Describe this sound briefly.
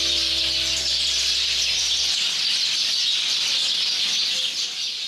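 A large flock of maya birds chirping together in a dense, continuous chorus. This is the flock gathering at its bamboo roost.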